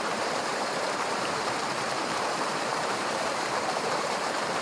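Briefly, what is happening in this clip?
Meltwater from thawing ice running steadily over rocks in a shallow, snow-banked mountain stream.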